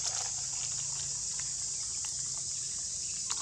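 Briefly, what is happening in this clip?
A steady, high-pitched drone of insects, with a low steady hum underneath and a few sharp clicks scattered through.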